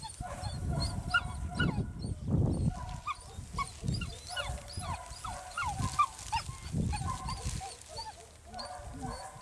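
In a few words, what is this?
dog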